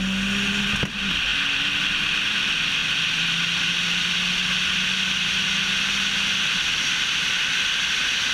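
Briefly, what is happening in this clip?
Toyota Supra's engine launching hard down the drag strip on a quarter-mile pass, its pitch climbing again and again as it pulls through the gears.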